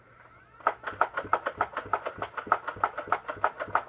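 Nerf Stryfe flywheel blaster firing darts in quick succession: a rapid, even string of sharp clicks, about six a second, starting about a second in.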